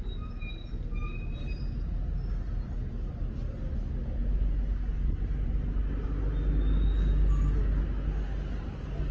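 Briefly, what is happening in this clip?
Street traffic: a steady low rumble of passing vehicles.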